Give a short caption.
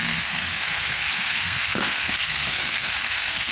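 Thin-sliced beef and green vegetable strips sizzling steadily on a hot steel griddle, with scattered sharp clicks of metal tongs against the griddle as the meat is turned.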